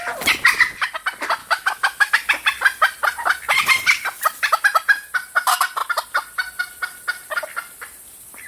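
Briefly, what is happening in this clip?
Indian runner ducks feeding on scattered grain.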